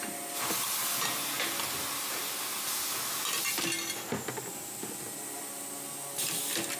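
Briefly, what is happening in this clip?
Automatic screw-making machine running steadily, with a thin high whine and a low hum.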